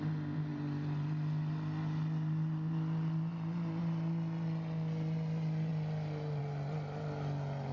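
Second-generation Dodge Ram's turbocharged Cummins diesel at full throttle under heavy load, dragging a pulling sled, running steadily at high revs. Right at the end the engine note rises briefly and then drops away sharply as the throttle comes off and the pull ends.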